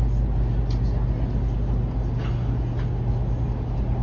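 Steady low rumble of a THSR 700T high-speed train heard from inside a passenger car as it runs toward a station stop, with a few faint light clicks.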